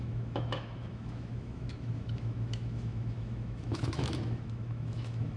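Scattered clicks, taps and rustles of a plastic brace and a cordless drill being handled and positioned, with a denser clatter about three and a half seconds in, over a steady low hum.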